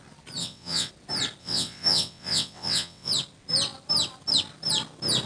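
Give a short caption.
Bird calls.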